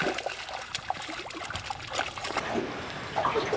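A hooked sockeye salmon thrashing at the water's surface, with repeated irregular splashes and trickling water.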